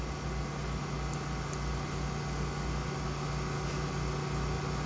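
Steady low hum under an even hiss, with no events or changes.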